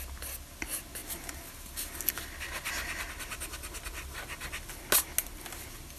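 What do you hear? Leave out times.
Graphite pencil sketching on sketchbook paper: faint, quick scratchy strokes, with a few sharper clicks now and then.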